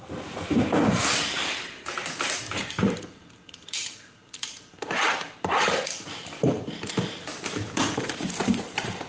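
Plastic shrink wrap being torn and peeled off a sealed box of trading cards: a run of irregular crinkling, tearing rasps, starting about half a second in.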